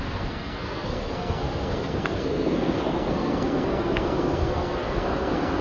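Strong wind buffeting the microphone: a steady, rumbling rush of noise.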